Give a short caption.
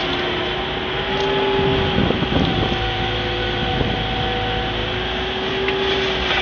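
CAT M312 wheeled excavator's diesel engine and hydraulics running under load, heard from inside the cab, with steady whining tones that shift slightly in pitch as the boom and swing are worked.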